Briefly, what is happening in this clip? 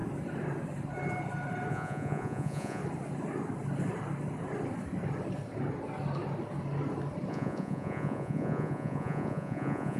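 Corrugated cardboard production line and its stacker running: a steady, dense mechanical clatter over a constant low hum.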